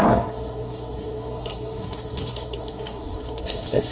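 Two sharp clacks in quick succession at the start, then faint small clicks and rustling as craft wire and tools are handled on a cutting mat.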